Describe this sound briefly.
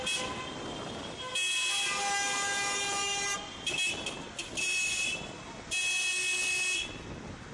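Many car horns honking over road traffic, in repeated blasts of several pitches at once.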